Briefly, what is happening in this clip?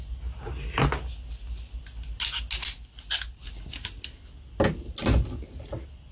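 Steel hand tools clinking, knocking and scraping against the cast iron base of an antique meat slicer as pins and fittings are worked loose.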